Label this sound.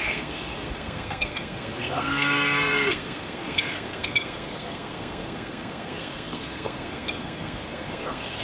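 animal call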